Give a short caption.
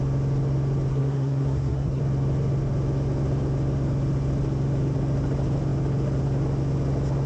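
Helicopter heard from inside the cabin: the rotor and turbine make a loud, steady drone with a strong low hum, unchanging throughout.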